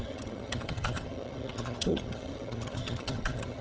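Computer keyboard being typed on: irregular, quiet key clicks, a few at a time.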